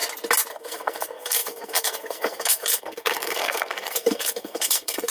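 Irregular light clicks and knocks of handling, from quarter round trim and the handheld camera being moved, over a faint steady hum.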